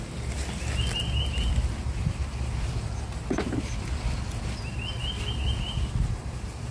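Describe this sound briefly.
Hands digging and rummaging through soil and sweet potato vines over a low steady rumble.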